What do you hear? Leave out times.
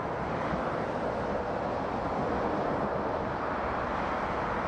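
Heavy road traffic: lorries and cars passing at speed, a steady rush of tyre noise with the drone of diesel truck engines standing out at times.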